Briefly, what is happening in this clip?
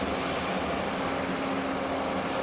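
Heavy mining machinery running steadily: the diesel engines of a Liebherr R980 SME front shovel and a Belaz 7547 mining dump truck make a constant engine noise with a steady low hum as the truck drives across the pit floor.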